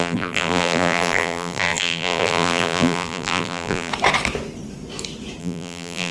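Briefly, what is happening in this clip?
Close-miked mouth sounds of a person biting into and chewing a McDonald's fish fillet sandwich.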